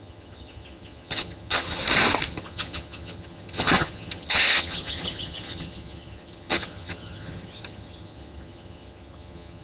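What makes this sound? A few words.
moose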